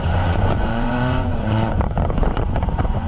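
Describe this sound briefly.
Several demolition derby vans' engines revving hard, their pitch rising and falling continually, with scattered sharp knocks of impacts among them.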